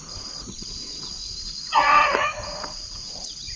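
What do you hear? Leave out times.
Young rabbit hounds baying in the distance as they run a rabbit's track.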